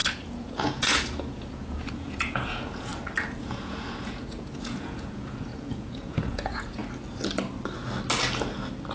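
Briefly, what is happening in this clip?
Close-miked eating: two people chewing fufu (swallow) with nsala soup, fish and meat, with wet mouth sounds and scattered short smacks and clicks.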